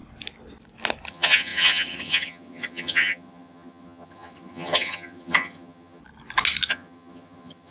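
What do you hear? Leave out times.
Eggs cracked one after another into a ceramic bowl: runs of sharp taps of shell.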